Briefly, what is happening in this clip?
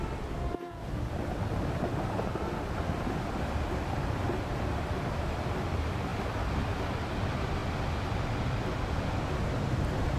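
Steady rushing of open sea waves with wind, swelling a little now and then.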